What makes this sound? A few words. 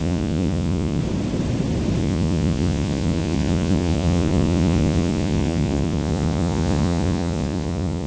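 ocean surf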